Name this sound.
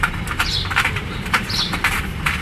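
kitten eating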